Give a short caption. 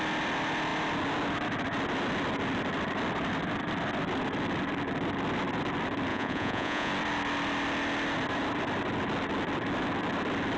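Mini bike engines running loud and steady at riding speed, heard from on board.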